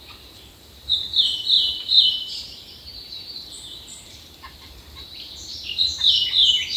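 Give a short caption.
Several small songbirds singing in a leafy wood, overlapping phrases of quick chirps and trills coming and going in bouts.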